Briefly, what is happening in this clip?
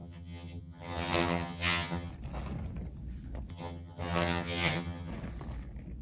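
Hand squeezing and kneading water-soaked pink soap gone to foamy mush, in wet, crackly squishes. They come in irregular bursts, some single and some in quick runs.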